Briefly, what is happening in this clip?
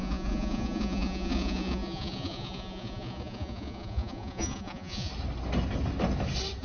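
Mack LE garbage truck with a McNeilus Atlantic front-loader body and Curotto-Can arm tipping residential carts. Its diesel engine runs and revs up for the hydraulics, with repeated bangs as the carts are dumped and knocked against the hopper and short air-brake hisses.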